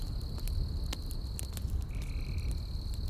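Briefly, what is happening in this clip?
Campfire logs burning, crackling with scattered sharp pops over a low steady rumble.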